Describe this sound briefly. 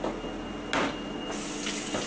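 Water running from a kitchen tap into a sink as dishes are washed by hand, with dishes knocking and clinking against each other and the sink.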